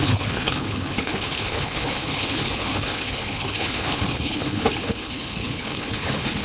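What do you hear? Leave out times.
Oyster-and-shrimp egg and starch batter frying in oil in a nonstick pan: a steady sizzle, with extra oil just added to crisp it. A few sharp knocks against the pan.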